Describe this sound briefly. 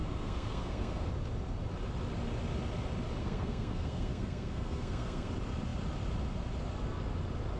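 Motorcycle running steadily at road speed, its engine mixed with heavy wind and road noise on the microphone.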